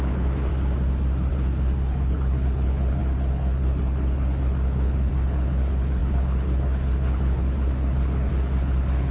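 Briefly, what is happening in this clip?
A party boat's engine running steadily under way, a low drone with water rushing and churning along the hull and in the wake.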